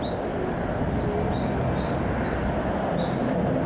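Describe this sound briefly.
Steady low rumble of distant vehicles on a road-rail viaduct, with a few short, high bird chirps over it.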